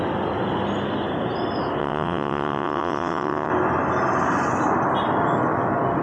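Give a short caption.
Steady din of city traffic heard from above, with a few short car-horn toots.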